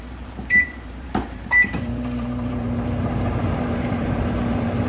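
Magic Chef microwave oven: three short keypad beeps about a second apart, then it starts running with a steady hum for about three seconds and stops suddenly with a click.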